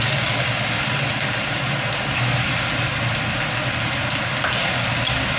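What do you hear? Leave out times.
Lauki (bottle gourd) and besan kofta balls deep-frying in hot oil in a kadai: a steady sizzle with a few small pops, over a low steady hum.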